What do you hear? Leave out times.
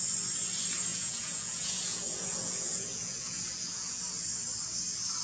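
Steady high-pitched drone of an insect chorus, with a few brief faint sounds now and then.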